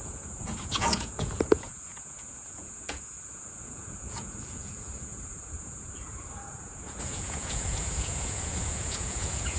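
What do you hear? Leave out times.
Steady high-pitched insect trill.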